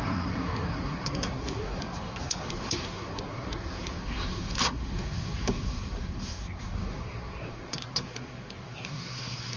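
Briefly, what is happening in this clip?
Car cabin noise while driving slowly.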